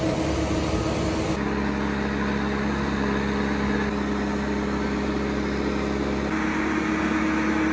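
A boatyard travel lift's engine and hydraulics running steadily as the hoist raises a yacht in its slings. It is an even mechanical drone whose tone shifts abruptly twice, about one and a half seconds in and again near the end.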